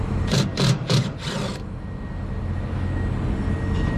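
Four quick scraping, shuffling noises in the first two seconds as a heavy part of an HVAC outdoor unit is handled and lowered by hand, over a steady low rumble.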